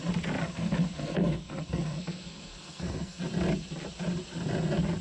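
Low rumble with irregular knocks and clicks throughout: handling noise from fishing in a kayak as the angler works the rod and reel.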